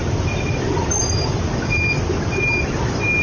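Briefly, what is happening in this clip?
Steady rush of fast-flowing water over a concrete spillway.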